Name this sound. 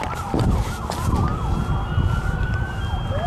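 siren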